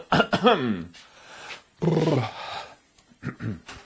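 A very high-pitched whine like a frantic chirping cricket, an unwanted noise in the recording's audio that the host himself cannot hear, runs under a man's voice. The voice makes two long wordless sounds that fall in pitch, one at the start and one about two seconds in.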